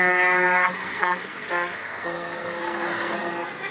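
Truck air horn sounding: a long blast that stops about a second in, two short toots, then a second, longer blast that ends near the end.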